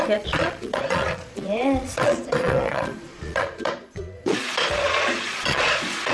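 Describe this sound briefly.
Stainless steel ladles and spatulas scraping and clinking against frying pans as chicken and hot dog in ketchup are stirred, with food sizzling in hot oil underneath.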